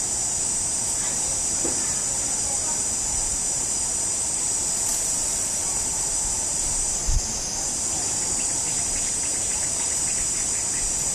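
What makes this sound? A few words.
insects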